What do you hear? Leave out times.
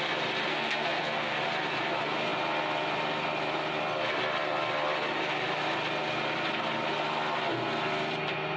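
JF-30 Evo chaff cutter running steadily, its blades chopping green fodder stalks as they are fed in, with a constant mechanical hum.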